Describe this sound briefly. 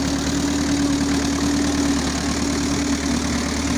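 Engine of a fifty-year-old International tractor running steadily at low speed while it pulls a reversible plough, a constant even hum with no change in speed.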